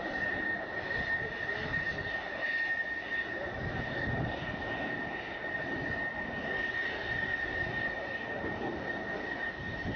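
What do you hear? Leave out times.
Eurofighter Typhoon's twin Eurojet EJ200 turbofan engines running as it flies in on a landing approach, gear down: a rumble of jet noise with a steady high whine over it.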